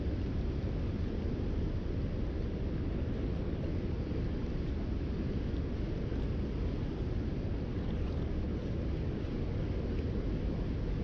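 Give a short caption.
Steady, loud rush of river water pouring over a dam and churning below it, mixed with wind on the microphone.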